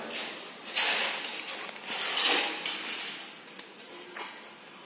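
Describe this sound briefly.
Metal tools clanking and knocking in a car repair workshop.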